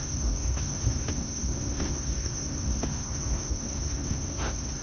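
Steady, high-pitched chorus of insects, such as crickets or cicadas, with a few faint clicks and taps.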